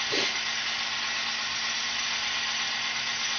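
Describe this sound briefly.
Scale model of a Plasser & Theurer 09-3X tamping machine running slowly along the track with a steady whir.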